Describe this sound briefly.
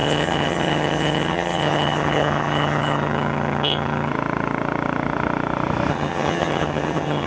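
Motorcycle engines running close by and men shouting.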